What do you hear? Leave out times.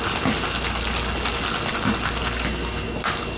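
Metal fork stirring cooked shell pasta in a watery cheese sauce inside a plastic microwave cup. Under a steady soft hiss, the fork gives about half a dozen sharp clicks against the cup.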